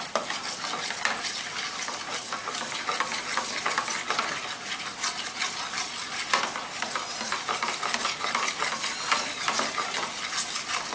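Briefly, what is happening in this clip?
A utensil stirring a thick, creamy white mixture in a small glass bowl, with rapid clicking and scraping against the glass.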